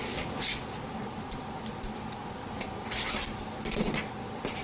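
Rotary cutter blade rolling through cotton fabric along the edge of an acrylic quilting ruler, a faint scraping cut, with a short knock about four seconds in.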